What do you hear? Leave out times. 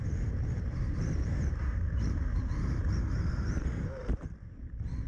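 Onboard sound of a brushless-motored Losi Mini-T 2.0 RC truck lapping a carpet track: the motor's high whine rises and falls with throttle over a steady rush of noise, and it drops away briefly a few times as the throttle is let off.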